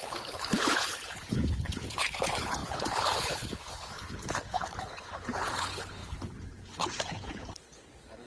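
Paddle strokes splashing and water lapping against the hull of a small wooden outrigger canoe, with wind on the microphone. The sound drops quieter over the last second or so.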